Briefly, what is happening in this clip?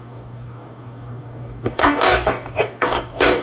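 Metal challenge coins clacking against a wooden tabletop as they are handled.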